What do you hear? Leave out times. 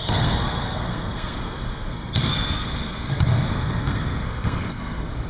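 Basketball bouncing on a hardwood gym floor during play, a string of thuds, with short high sneaker squeaks scattered through it.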